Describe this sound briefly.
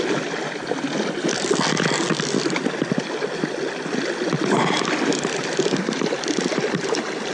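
River current rushing and splashing, with scattered louder splashes.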